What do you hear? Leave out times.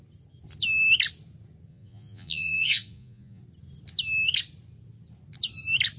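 Ashy tailorbird (prenjak kepala merah) calling.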